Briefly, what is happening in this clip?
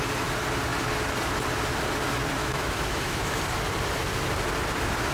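Steady hissing background noise.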